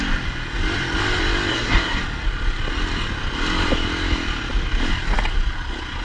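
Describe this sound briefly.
Off-road enduro motorcycle engine revving up and easing off again and again as it is ridden over a rough dirt trail, with the bike clattering and knocking over the bumps.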